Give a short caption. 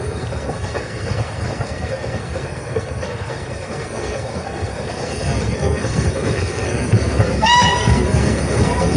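Narrow-gauge steam locomotive approaching with a passenger train.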